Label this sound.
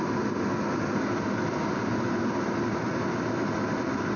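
boiling water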